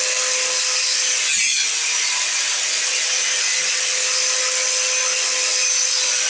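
Angle grinder on a homemade automatic pipe-cutting rig running steadily at speed, a high-pitched whine with a constant hum underneath. It briefly gets louder and harsher twice, about one and a half seconds in and again at the end.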